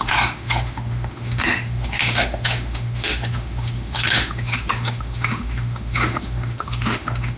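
A dog chewing a raw carrot: irregular crisp crunches and bites, the loudest about one and a half seconds in and again about four seconds in.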